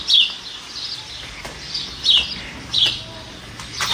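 A bird chirping: short, high, falling notes repeated about once or twice a second.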